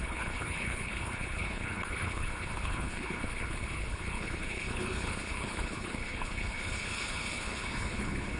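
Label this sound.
wind noise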